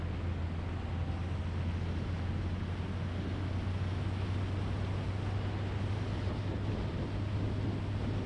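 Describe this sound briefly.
A road vehicle driving along, with steady road and wind noise and a low engine hum that shifts in pitch a few times as the speed changes.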